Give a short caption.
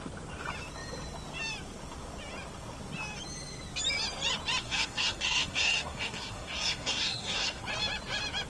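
Birds calling in rapid runs of short, repeated calls.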